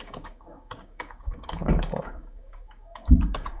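Computer keyboard typing: irregular, fairly quiet keystrokes.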